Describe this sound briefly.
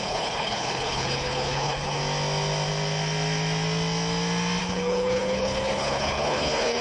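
2020 Yamaha R1's 998 cc crossplane inline-four under hard acceleration from low speed in first gear.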